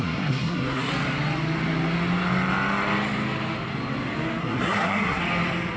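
Several stock car engines revving together as the cars race around a dirt track, their overlapping notes rising and falling, with one engine climbing sharply in pitch about four and a half seconds in.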